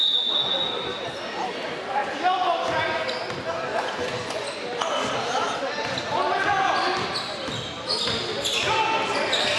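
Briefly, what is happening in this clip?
Live basketball gym sound: a basketball dribbled on the hardwood court, with players' and spectators' voices carrying through the echoing hall.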